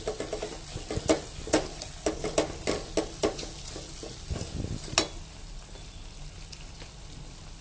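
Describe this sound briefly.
Sliced onions and ginger-garlic paste sizzling in hot oil in a metal pot, with a wooden spoon stirring and knocking against the pot.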